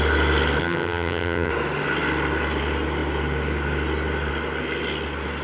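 Humsafar Express passenger train receding after passing: a steady low rumble of the coaches running on the rails that fades gradually.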